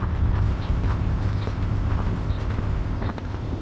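Footsteps on a packed-snow path at a walking pace, about two steps a second, over a low steady rumble.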